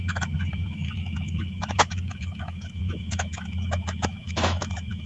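Small scattered clicks and ticks of a pentalobe screwdriver working the tiny screws out of a MacBook Air's aluminium bottom case, with one sharper click about one and a half seconds in. A steady low hum runs underneath.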